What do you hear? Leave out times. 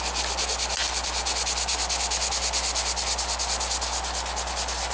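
Colored pencil shading on paper: a steady soft scratching as the lead is rubbed back and forth to blend colors.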